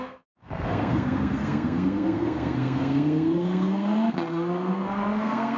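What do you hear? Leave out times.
Ferrari F12's V12 accelerating away.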